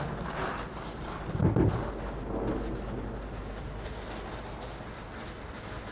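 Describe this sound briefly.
Aluminium foil being spread and smoothed by hand on a tray, crinkling, with a few sharp knocks on the table.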